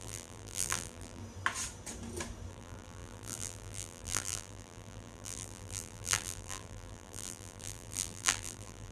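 Kitchen knife slicing a peeled white onion into rounds on a plastic cutting board: short, irregular cutting strokes, roughly two a second.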